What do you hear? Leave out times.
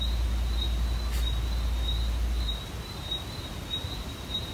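Outdoor garden ambience.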